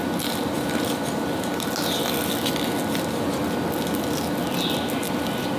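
Silicone spatula stirring soft butter and green tea powder in a glass bowl: faint squishing and scraping, with a sharper click about one and a half seconds in.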